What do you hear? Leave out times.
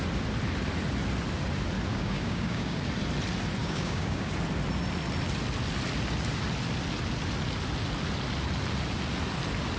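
Steady hiss of rain falling, with a few faint ticks.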